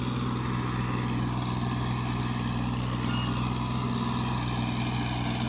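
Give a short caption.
Diesel tractor engine running steadily under load as it pulls a heavily loaded sugarcane trolley.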